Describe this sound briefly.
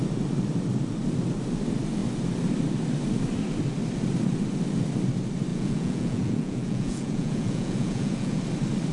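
Suzuki DR 650's single-cylinder engine running under way, mixed with a dense rush of wind noise on the microphone.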